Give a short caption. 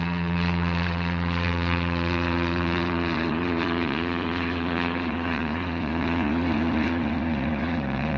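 A helicopter flying past.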